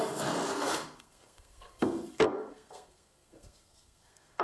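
Try plane shaving along the edge of a board in one long stroke that ends about a second in, planing the edge down to the scribe line. About two seconds in come two sharp wooden knocks close together, and another knock near the end.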